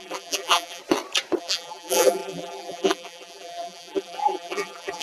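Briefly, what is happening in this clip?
Close-up eating sounds of soaked rice in water (panta bhat) eaten by hand: wet mouth smacks and chewing, with fingers stirring the rice in a steel bowl.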